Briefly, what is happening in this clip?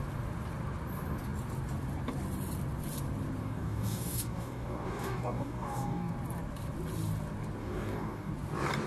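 Steady traffic rumble from the road with voices in the background, and occasional sharp clinks and knocks of stainless steel cups and utensils being handled.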